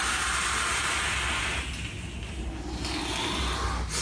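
A long draw on a box-mod e-cigarette fired at about 90 watts: a steady rushing hiss of air and vapour through the atomizer that fades about two seconds in, followed by softer breathy hiss.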